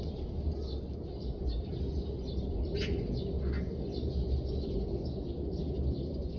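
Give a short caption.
Small birds chirping repeatedly over a steady low background rumble.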